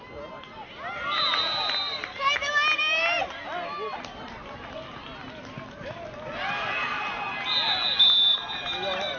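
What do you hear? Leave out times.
Sideline shouting and cheering from players and spectators at a flag football game, with high-pitched voices rising in several loud bursts over a steady background of outdoor noise.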